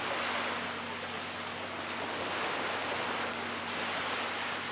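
Sea surf washing on a beach: a steady rushing noise that swells and eases a few times.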